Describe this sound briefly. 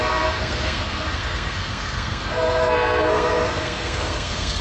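Amtrak passenger train's diesel locomotive sounding its multi-note air horn as it approaches, in a series of about six blasts, one of them short and the last the longest.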